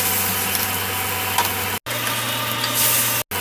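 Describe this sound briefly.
Hot oil sizzling steadily in a frying pan as an egg-coated eggplant omelette fries.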